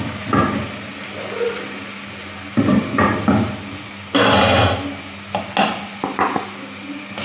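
Wooden spatula scraping and knocking against a non-stick pan as fried onion slices are lifted out, over a light sizzle of hot oil. A louder clatter comes about halfway through.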